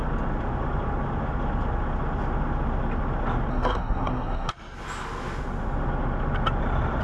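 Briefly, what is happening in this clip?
Semi truck's diesel engine running steadily, heard from inside the cab.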